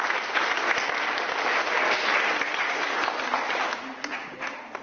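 Audience applauding, a dense patter of many hands clapping that thins out and dies away about four seconds in.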